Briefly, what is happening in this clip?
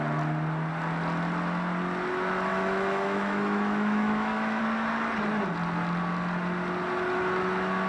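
Touring car's engine running hard at high revs, heard from inside the cabin.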